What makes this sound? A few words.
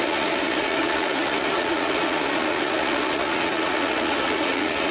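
metal lathe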